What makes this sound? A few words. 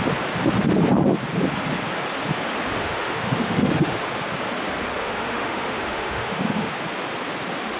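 wind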